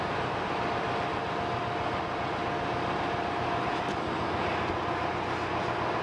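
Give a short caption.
Steady, loud drone of engine-room machinery, the running marine diesel generators and ventilation, with a steady whine on top.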